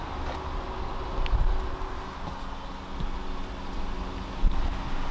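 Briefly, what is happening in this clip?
Uneven low rumble of wind on the microphone over a steady low hum of outdoor traffic.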